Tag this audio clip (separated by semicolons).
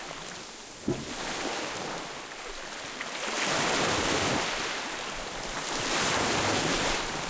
beach; water; waves; summer; seaside; sea; field-recording